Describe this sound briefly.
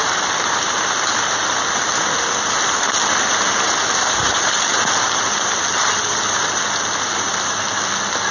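Steady hiss of rain falling, with a few faint clicks.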